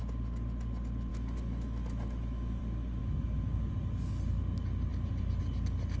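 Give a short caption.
Scratch-off lottery ticket being scratched with a small tool in patches of short, rasping strokes.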